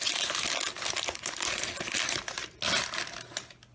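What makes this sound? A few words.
wax paper wrapper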